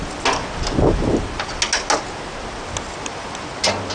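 Irregular clicks and soft thumps from handling a handheld camera and walking, with a cluster of sharp clicks about two seconds in and another near the end.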